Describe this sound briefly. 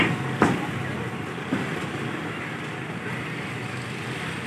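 Heavy meat cleaver chopping raw chicken on a wooden butcher's block.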